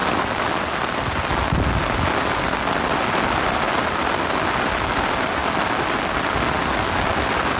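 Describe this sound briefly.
Heavy rain falling steadily on a wet paved street.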